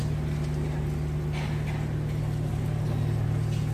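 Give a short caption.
Steady low electrical hum from the church sound system.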